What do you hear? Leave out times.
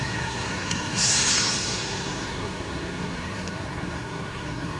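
Four-car SEPTA electric multiple-unit commuter train running past close by.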